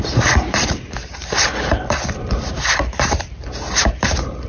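Trading cards sliding and flicking against one another as a booster pack's cards are moved one by one from front to back of the stack: a run of short, irregular papery swishes and taps.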